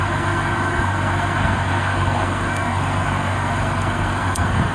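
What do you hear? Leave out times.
Steady low hum under outdoor background noise, with a few faint ticks.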